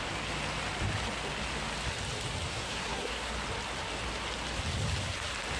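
Steady rain falling, an even hiss, with low thumps near the end.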